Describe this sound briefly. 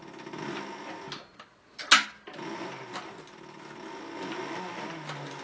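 Heavy-duty leather sewing machine stitching through a thick leather knife sheath.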